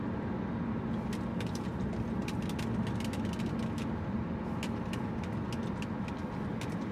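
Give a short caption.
Steady hum of a car heard from inside the cabin, with a few light clicks scattered through it.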